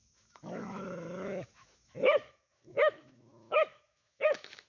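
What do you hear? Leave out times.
Several dogs growling and barking.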